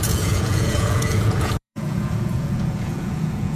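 A spatula stirs and scrapes thick curry in a steel kadai. After a brief dropout just under one and a half seconds in, there is a steady rubbing and scraping of a stone roller grinding paste on a flat grinding stone (shil-nora).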